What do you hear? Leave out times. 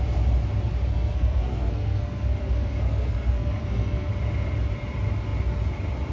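Hyundai Rotem K-Train electric multiple unit heard from inside the passenger car while running at speed.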